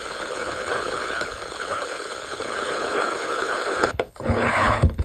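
Sangean CCRadio Plus speaker playing a weak NOAA Weather Radio signal on channel 7 (162.550 MHz): steady hiss and static with the broadcast voice faint under it, a sign of poor reception. Near the end come a couple of clicks and a brief thump, and then the sound cuts off.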